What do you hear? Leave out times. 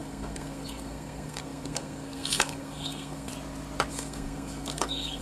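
A steady low electrical hum, with a few sharp clicks and light taps as a car alarm circuit board is handled and moved on a bench.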